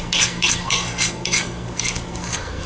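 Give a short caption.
Small kitchen knife cutting on a ceramic plate: quick, irregular taps of the blade against the plate as bell pepper is diced and mushrooms are sliced, over a low steady hum.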